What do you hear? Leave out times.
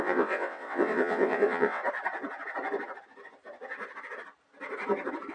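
Japanese backsaw sawing through gum wood, making the first waste cut on the outside of a dovetail tail board.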